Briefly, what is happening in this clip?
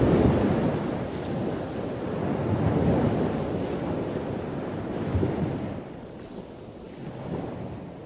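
Ocean surf washing in and out.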